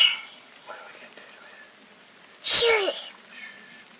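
A young boy's voice: two loud, breathy vocal bursts about two and a half seconds apart, the second falling in pitch.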